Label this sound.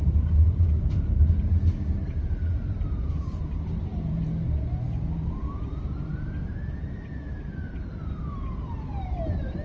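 siren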